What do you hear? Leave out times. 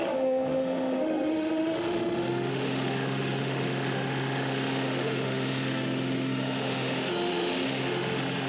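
Kamaz Dakar rally truck's diesel engine revving hard while it drifts on wet tarmac, the revs repeatedly rising and dropping.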